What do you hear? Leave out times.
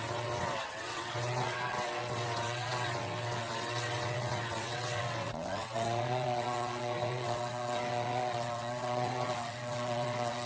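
Brush cutter engine running throughout, its pitch dipping and rising again several times.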